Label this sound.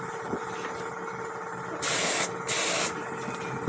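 spray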